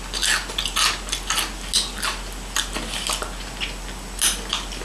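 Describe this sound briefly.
A person crunching and chewing chips close to the microphone.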